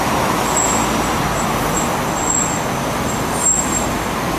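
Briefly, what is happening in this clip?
Steady city street traffic, cars and SUVs driving through a signalled intersection.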